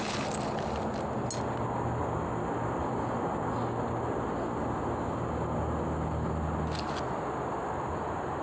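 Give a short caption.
Foil crisp bag of Lay's Magic Masala potato chips crinkling as it is handled and opened, in two spells of loud rustling.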